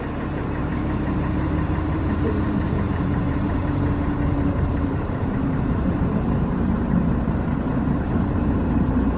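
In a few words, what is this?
boat engine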